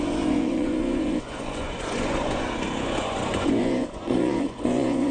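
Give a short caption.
KTM 250 XC-W TPI two-stroke dirt bike engine being ridden, revving up and easing off over and over.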